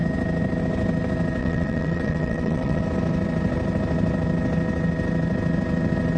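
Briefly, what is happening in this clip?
Helicopter in flight heard from inside the cabin: a steady, loud drone of engine and rotor with several constant tones held throughout.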